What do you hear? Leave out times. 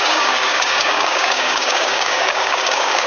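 A train running on rails: a steady mechanical rattle with many small clicks over a hiss.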